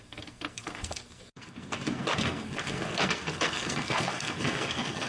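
Hand truck loaded with a washing machine rolling over dirt and gravel, a steady crunching and clicking of its wheels with footsteps, starting abruptly about one and a half seconds in. Before it, faint light clicks.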